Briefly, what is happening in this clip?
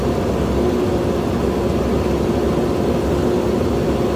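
JCB backhoe loader's diesel engine running steadily under working load.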